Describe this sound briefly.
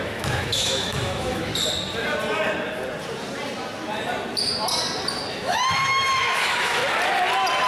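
Basketball game in a school gym: many spectators shouting and cheering over one another, and a ball bouncing on the hardwood floor.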